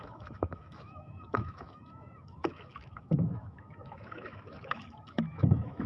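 A longline being hauled in by hand over the side of a small boat: irregular sharp knocks and taps against the hull, with two duller thumps about halfway through and near the end.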